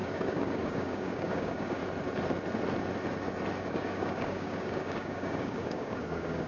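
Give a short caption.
Motorcycle engine running steadily while riding along at road speed, with wind and tyre noise over the microphone.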